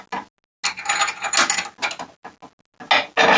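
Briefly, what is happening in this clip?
Steel shackles and a connecting rod clinking and clattering as they are handled and fitted into a hydraulic press's pulling rig.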